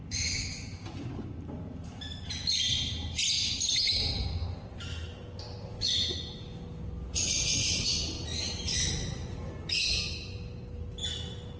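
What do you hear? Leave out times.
Small parrots squawking: repeated harsh, raspy calls in short bursts.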